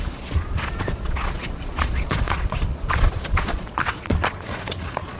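Footsteps on a dirt forest trail with twigs and debris: a run of irregular, sharp steps.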